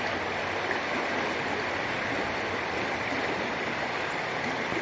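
Steady rushing of river rapids, water running fast over rocks.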